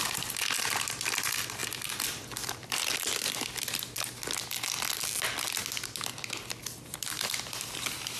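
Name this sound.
card pack wrapper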